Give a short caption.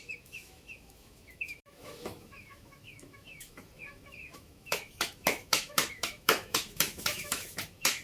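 Small cage birds chirping over and over.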